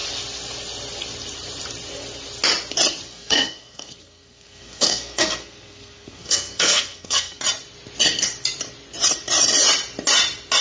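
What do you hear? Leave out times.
Cooking sounds: a steady sizzle of food frying for the first two-thirds.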